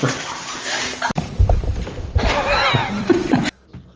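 Soft laughter and chuckling from people on a film set, with a few faint words and a brief low rumble. The sound then cuts off suddenly, and one short sharp noise comes near the end.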